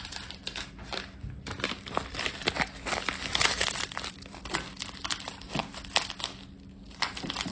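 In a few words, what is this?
food wrapper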